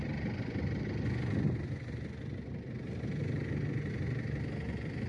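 Fishing boat's engine idling steadily with an even low rumble.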